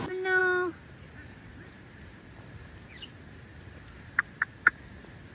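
Rushing river water that cuts off within the first half-second, followed by a single held call; then quiet outdoor ambience with a faint bird chirp and three sharp clicks in quick succession about four seconds in.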